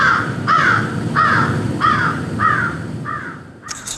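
A crow cawing in a steady series: about six caws, one every two-thirds of a second, growing fainter toward the end, over a steady low rumble.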